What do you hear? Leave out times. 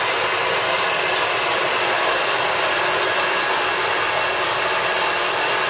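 Steady, even hiss-like noise with a faint hum in it, unchanging throughout.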